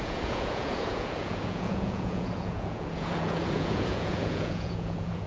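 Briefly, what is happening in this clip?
Small surf breaking and washing up a sandy beach, rising and falling in surges, with wind buffeting the microphone. A low steady hum comes and goes underneath.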